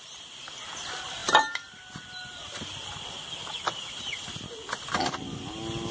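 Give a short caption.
Loose dry earth being scooped by hand into a plastic bucket.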